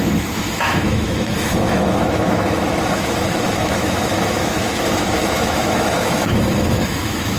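Glassworking torch flame hissing steadily while a glass tube is heated in it, with two sharp clicks, one about half a second in and a louder one near the end.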